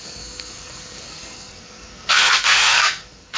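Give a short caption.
Brushless DeWalt 18 V cordless impact driver run free with no load in two short trigger pulls.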